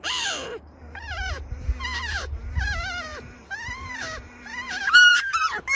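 A quick series of high-pitched squealing cries that rise and fall, some quavering, traded back and forth as two Alpine marmots face each other with open mouths. The loudest cry comes about five seconds in.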